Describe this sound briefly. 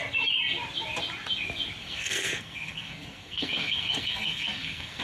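Birds chirping.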